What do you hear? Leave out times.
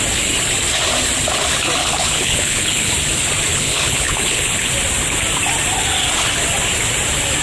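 Steady trickling, running water, with a few short splashes from a long-poled net being worked through a shallow muddy pond.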